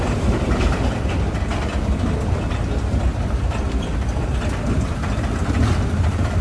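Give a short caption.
Steady low rumble of escalator machinery in a large indoor hall, with a few light clicks.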